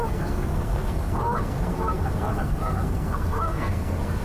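A flock of geese honking, many short calls overlapping throughout, over a low rumble of wind.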